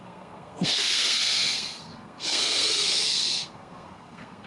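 A person taking two loud, hissing breaths, each about a second long and a little over half a second apart. This is paced yoga breathing timed to a leg raise and lowering.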